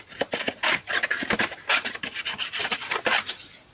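Scissors cutting a strip from a sheet of white cardstock: a run of short snips with the stiff paper rustling and scraping between them.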